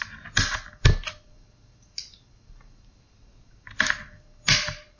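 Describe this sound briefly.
Keycaps being pulled off a Redragon Kumara K552 mechanical keyboard with a wire keycap puller, making sharp plastic clicks.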